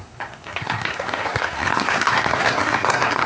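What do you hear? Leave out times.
Audience applauding.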